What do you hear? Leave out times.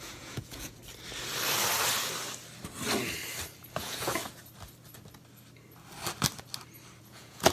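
Rummaging in a cardboard shipping box: packing material rustling and crinkling, cardboard scraping, and scattered sharp knocks and clicks.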